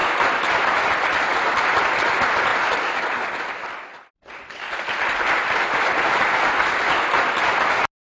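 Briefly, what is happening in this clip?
Applause, in three stretches that each swell in and fade with brief gaps between.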